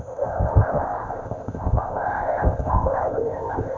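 Several women's voices chatting in the background, with irregular footsteps of shoes on a paved path.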